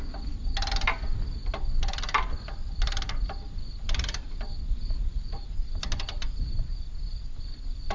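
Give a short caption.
Hand ratchet wrench clicking in repeated runs of short strokes as fasteners on a tractor transmission are loosened for draining. Steady insect trilling and low wind rumble on the microphone lie underneath.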